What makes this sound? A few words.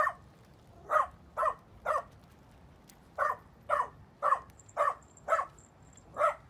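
dog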